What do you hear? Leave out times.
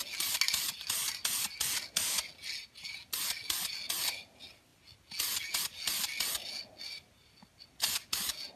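Fine sandpaper rubbed back and forth by hand over a lacquered wooden mallet head, a light sanding between lacquer coats.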